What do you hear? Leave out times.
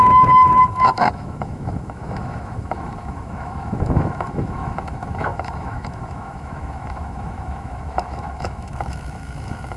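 Riding a recumbent cycle over a paved promenade.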